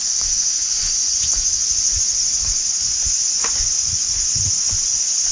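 A steady, high-pitched chorus of insects in the forest, with the walker's footsteps thudding on the paved path about twice a second.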